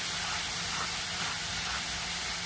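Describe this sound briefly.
Ground meat, onion, bell pepper and tomato sizzling in a metal pan while a wooden spoon stirs and scrapes through it, with frequent small knocks of the spoon against the pan.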